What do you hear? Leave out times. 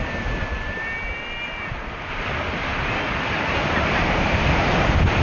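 Surf washing on a beach with wind buffeting the microphone, in low gusty rumbles.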